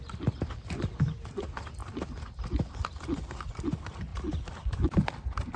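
Hoofbeats of a ridden horse moving over sand arena footing, a steady rhythm of soft thuds.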